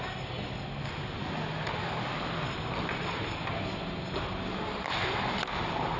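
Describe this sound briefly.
Ice hockey rink sounds heard from the goal.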